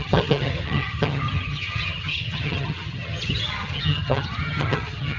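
Leafy vines rustling as hands part and gather them, with birds chirping in the background.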